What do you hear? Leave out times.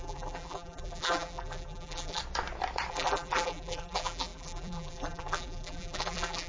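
Plastic spout pouch of sauce being squeezed and wrung by hand, giving off irregular crinkling and crackling with many small clicks.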